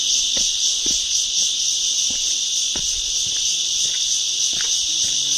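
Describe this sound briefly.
Steady chorus of forest insects, a high buzz that pulses rapidly and evenly. Scattered light clicks run under it.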